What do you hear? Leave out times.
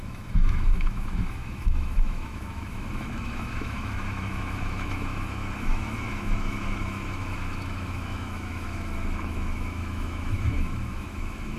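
Can-Am ATV engine running while riding a rough dirt trail, its pitch rising and falling with the throttle.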